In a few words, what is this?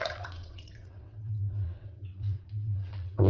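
sink water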